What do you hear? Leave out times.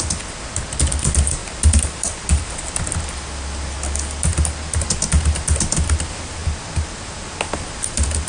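Typing on a computer keyboard: irregular runs of quick key clicks as a line of code is written.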